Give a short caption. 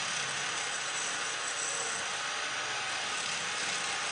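Steady scraping hiss of a hand-held chisel cutting a wooden blank spinning on a belt-driven wood lathe, peeling off a stream of shavings.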